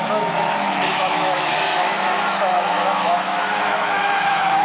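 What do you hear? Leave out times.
Several Euro Rod race car engines running hard together as the pack laps the oval, their pitch rising and falling as they come off and on the throttle through the bends.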